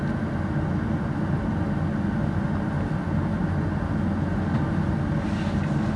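Steady low hum and rumble inside a bus, unchanging throughout.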